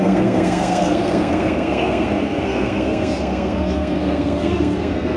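NASCAR Cup Series stock cars' V8 engines held at an even pitch as the cars roll down pit road at pit-road speed, a loud, steady drone that neither rises nor falls.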